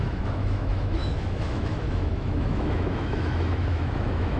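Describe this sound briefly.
Double-stack intermodal container freight train rolling past at close range: a steady low rumble of wheels on rail.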